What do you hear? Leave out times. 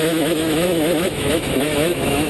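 Enduro dirt bike engine revving up and down continually under hard riding.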